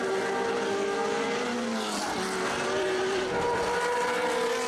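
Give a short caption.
Historic Formula One cars with 3.0-litre Ford Cosworth DFV V8 engines, the 1979 Ligier JS11 among them, revving high and shifting gear as they race past, often several engines sounding at once.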